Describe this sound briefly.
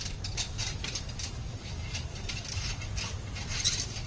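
Irregular light metallic clicks and scrapes of hand tools working in the top of an aluminium narrow-stile door at its flush bolt, over a steady low hum.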